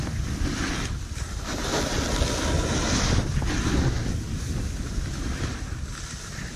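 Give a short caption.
Wind buffeting the microphone of a pole-mounted camera during a snowboard descent, mixed with the hiss of the snowboard sliding over snow, which swells and fades in surges.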